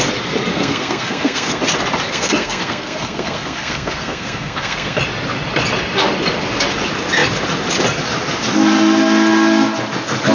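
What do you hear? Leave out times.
Frisco 1630, a Baldwin 2-10-0 Decapod steam locomotive, working with irregular clanks and hiss.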